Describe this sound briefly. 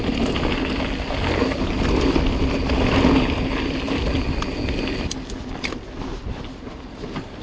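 Mountain bike riding singletrack: wind buffeting the camera microphone over the steady hum and rattle of the bike rolling along the dirt trail.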